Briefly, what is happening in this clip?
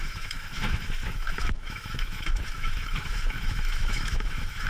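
Mountain bike rolling over a leaf-covered dirt trail, heard from a camera on the bike: steady wind rumble on the microphone and tyre noise, with scattered knocks and rattles as the bike goes over bumps.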